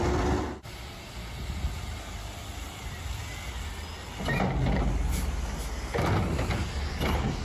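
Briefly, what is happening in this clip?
Front-load garbage trucks with Curotto-Can automated arms dumping wheeled carts: the diesel engine revs up with a rising pitch to drive the arm's hydraulics.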